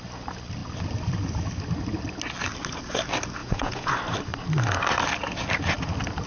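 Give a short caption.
Underwater ambience: a steady low hiss with scattered clicks and taps.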